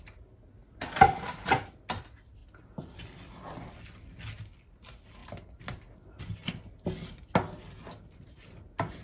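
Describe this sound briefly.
Breaded chicken pieces slide off a wooden chopping board into a frying pan with a soft rustle.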